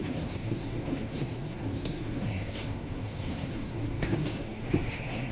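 Hands kneading a soft mash of elephant foot yam and gram flour on a steel plate, over a steady hiss.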